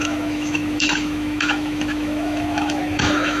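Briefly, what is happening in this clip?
Small screwdriver clicking and ticking against the screw terminals and wire leads of a Carel IR33 temperature controller as a sensor wire is fastened. There are a handful of separate sharp clicks.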